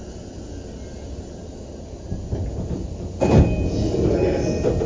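E233-series commuter train car coming to a stop with a steady low rumble, then a sudden loud thump about three and a half seconds in as the sliding doors open, followed by continuing door and platform noise.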